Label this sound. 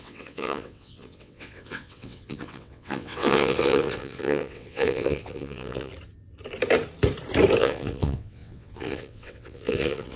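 packaging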